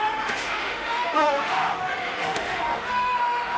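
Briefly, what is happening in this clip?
Ringside crowd at a boxing match, many voices shouting and talking without a break, with a few dull thuds of gloved punches landing.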